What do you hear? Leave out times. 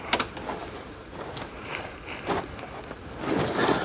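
Scuffle sounds.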